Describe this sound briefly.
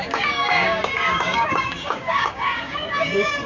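High-pitched young voices shouting and cheering over one another, with a few sharp claps or knocks scattered through.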